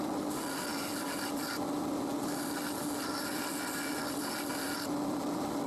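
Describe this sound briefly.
Bench belt sander running as a metal bracket is ground against the belt.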